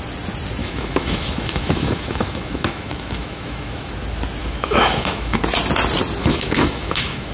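A paper instruction leaflet being handled and turned over, rustling and crinkling, with a burst of sharp crackles about four and a half to six and a half seconds in.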